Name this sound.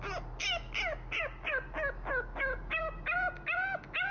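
dog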